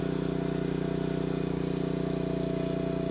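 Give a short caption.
Small gasoline engine on a hydraulic log splitter running steadily, with a higher tone coming and going several times as the splitter works the wood.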